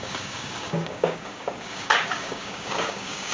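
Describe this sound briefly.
Scattered light clicks and knocks of tools and engine parts being handled in an engine bay during a spark plug change.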